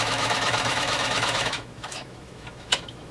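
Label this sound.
sewing machine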